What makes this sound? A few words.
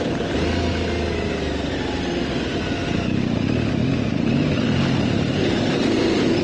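motorcycle engine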